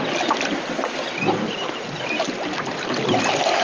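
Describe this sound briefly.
Sea water splashing and lapping around scuba divers swimming at the surface beside a boat's stern, with bubbles breaking the surface in many small crackling ticks.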